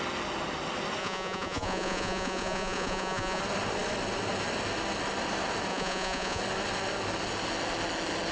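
Distant helicopter running, heard as a steady rushing drone with a faint hum. It becomes louder at a cut about one and a half seconds in.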